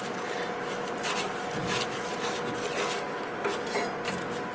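Stiff parts-cleaner brush scrubbing metal swarf out of a bandsaw's lower wheel housing: a few faint, scratchy strokes over a steady background hum.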